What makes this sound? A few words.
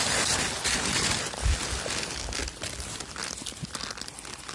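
undergrowth rustling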